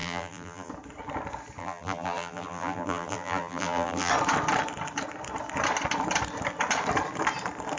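Wire shopping cart rattling and clattering as it is pushed along a tiled floor, a dense run of small metallic clicks, loudest about four seconds in.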